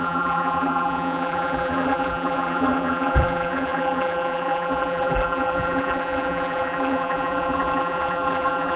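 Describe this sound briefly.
Takisawa TC-20 CNC lathe standing powered up with its spindle stopped, giving a steady machine hum made of several held tones.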